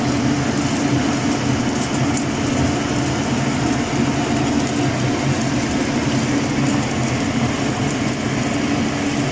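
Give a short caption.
Water boiling hard in a wok under a steaming rack.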